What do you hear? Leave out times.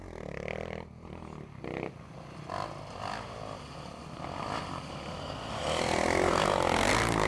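Off-road racing motorcycles (dirt bikes) riding a sandy track, several engines revving up and down as they accelerate through ruts and pass close by.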